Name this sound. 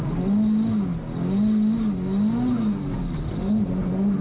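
car engine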